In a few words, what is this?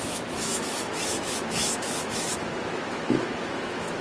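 paint brush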